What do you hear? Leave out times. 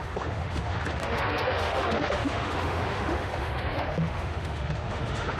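Shallow seawater lapping and sloshing against rocks close to the microphone, a steady watery wash with small splashes and trickles.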